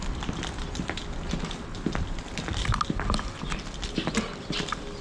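Footsteps of a person walking on an asphalt street, a steady series of sharp steps at walking pace, with one louder sharp sound a little past halfway.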